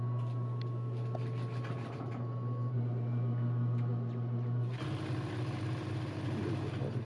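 GEMSY industrial sewing machine stitching in a short run of rapid needle clicks lasting about two seconds, over a steady low hum. About five seconds in, a louder rushing noise starts and lasts about two seconds.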